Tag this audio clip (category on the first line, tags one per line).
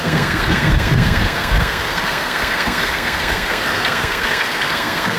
Soundscapes > Nature
lightning
weather
thunderstorm
field-recording
nature
storm
thunder-storm
thunder
rain